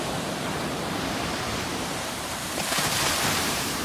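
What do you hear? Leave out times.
Small surf breaking and washing up the sand at the water's edge.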